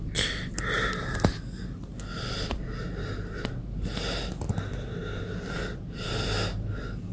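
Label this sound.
breathing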